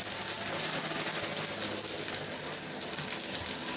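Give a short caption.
Hot oil sizzling in a frying pan as garlic, green chillies and dried red chillies fry for a dal tempering.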